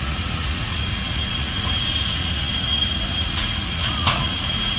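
Strasburg Rail Road No. 89, a 2-6-0 steam locomotive standing at the water tower while taking on water, gives a steady low rumble with a thin, steady high whine over it. A couple of short chirps and a faint click come about four seconds in.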